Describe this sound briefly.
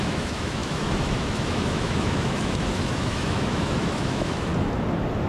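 Steady rain falling on a paved courtyard and garden, a dense even hiss.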